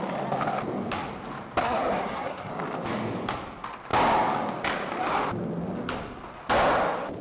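Skateboard landing with a sharp bang four times, about every two and a half seconds, each bang followed by the noise of the wheels rolling away and fading.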